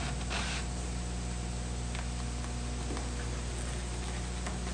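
Steady background hiss with a low hum, and a few brief rasps of an upholstery needle and twine drawn through burlap, the clearest just under a second in and another near the end.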